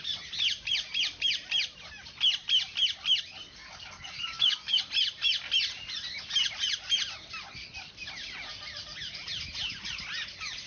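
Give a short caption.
A flock of Indian ringneck (rose-ringed) parakeets screeching, many shrill calls in quick succession.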